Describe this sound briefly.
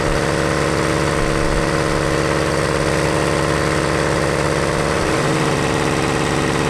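Miniature two-cylinder model steam engine running under steam.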